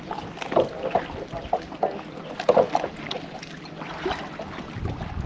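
Calm sea water lapping and sloshing against rocks and a wooden deck, with small irregular splashes. About five seconds in, wind starts buffeting the microphone with a low rumble.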